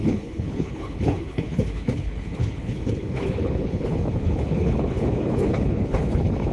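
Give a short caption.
Passenger train running on jointed track, heard from an open coach door: rumble and clickety-clack of the wheels over rail joints, slowly growing louder.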